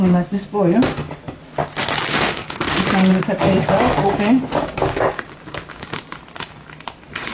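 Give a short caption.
Plastic packaging crinkling and tearing as it is handled and opened, in irregular bursts with a few sharper cracks.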